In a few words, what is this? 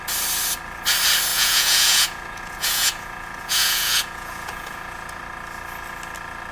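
airbrush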